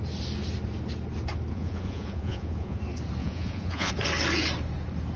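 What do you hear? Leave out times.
Damp sponge wiping clay slurry off the surfaces around a pottery wheel: a run of irregular rubbing strokes.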